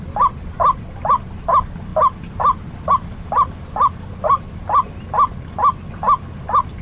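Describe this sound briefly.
Recorded white-breasted waterhen calls played as a bird lure.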